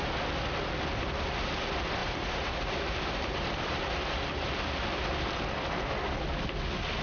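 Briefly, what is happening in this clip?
Heavy rain hitting the roof and windshield of a moving vehicle, heard from inside the cab: a steady, dense hiss over the vehicle's low engine and road rumble.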